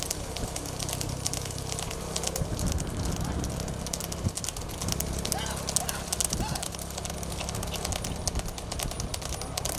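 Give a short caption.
Hoofbeats of several horses trotting fast on asphalt, pulling light two-wheeled racing carts, over a steady low engine rumble from the motor vehicle running alongside.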